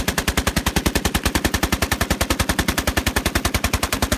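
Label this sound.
machine gun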